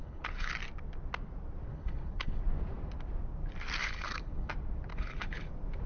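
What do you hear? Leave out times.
Pilgrims making full-body prostrations on gravelly ground. There are sharp clacks of wooden hand boards, and several scraping swishes as hands and bodies slide forward over the stones. Wind rumbles low underneath.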